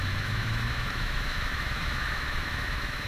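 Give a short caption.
Motorcycle engine running steadily in slow traffic, under constant wind and road noise rumbling on the microphone.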